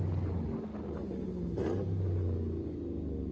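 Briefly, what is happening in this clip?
Dodge Ram 1500's 5.7 L HEMI V8 revving several times through an aftermarket dual exhaust with 2 1/4-inch mandrel-bent pipe, a loud deep rumble rising and falling with each blip, with a few sharp cracks.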